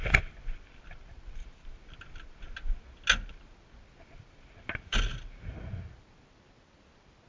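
Handling noise on a dog-harness-mounted GoPro: scattered knocks and rustles as a Siberian husky shifts about in a car's back seat. The sound stops near the end.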